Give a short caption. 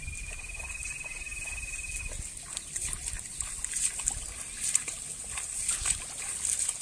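Footsteps wading through a flooded rice paddy: water sloshing and plants brushing.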